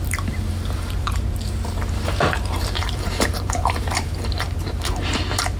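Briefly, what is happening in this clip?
Close-up eating sounds: crisp fries and breaded chicken tenders being bitten and chewed.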